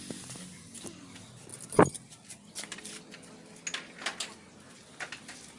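Small metal parts and wiring being handled: scattered light clicks and clinks, with one loud knock about two seconds in.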